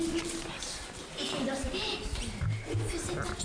Ecole Ampère - Neudorf, Strasbourg, France - Children cooking at school
Some children are preparing cake at an after school program.
7 November 2016